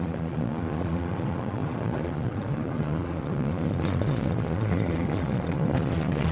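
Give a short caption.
Car engine and road noise heard from inside the cabin while driving, a steady low hum.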